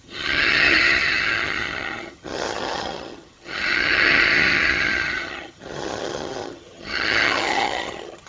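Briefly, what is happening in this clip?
A woman breathing deeply and audibly to recover after a hard high-intensity interval.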